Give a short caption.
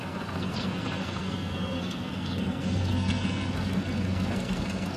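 Single-cylinder diesel engine of a two-wheel walking tractor running with a steady chug while it pulls a trailer.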